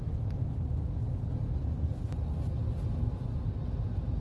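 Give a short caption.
Steady low rumble of a car driving at road speed, heard from inside the cabin.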